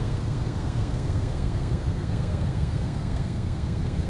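Steady low road, wind and engine noise heard inside a BMW F30 328i cabin at highway speed.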